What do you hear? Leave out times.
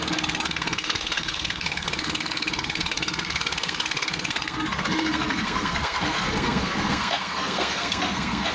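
Engine of a concrete mixer and lift running steadily, with a fast, even knocking beat.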